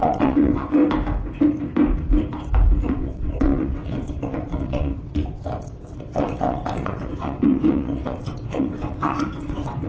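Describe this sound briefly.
Close-miked chewing of dry chalk pieces mixed with cream: irregular crunches and clicks with wet, sticky mouth sounds.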